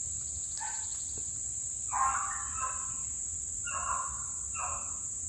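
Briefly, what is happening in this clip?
A steady, high-pitched drone of crickets, with distant rabbit hounds barking and baying now and then.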